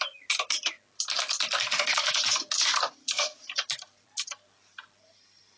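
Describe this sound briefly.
Typing on a computer keyboard in quick runs of keystrokes.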